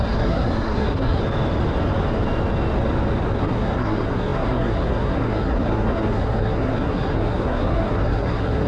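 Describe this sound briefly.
Steady rumble of an approaching EF65 electric locomotive, with a level-crossing alarm ringing in a steady pulse.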